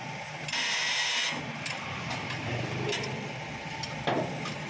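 Hand-tool work on a lorry's leaf-spring shackle pin as its lock is fitted: scattered metal clicks and knocks, with a sharper knock near the end. An engine runs steadily underneath, and a hiss lasts about a second, about half a second in.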